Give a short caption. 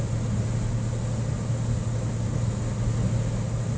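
Steady cabin noise of a vehicle driving at highway speed, engine and road noise together, with a constant low drone.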